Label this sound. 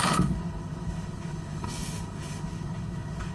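kitchen utensils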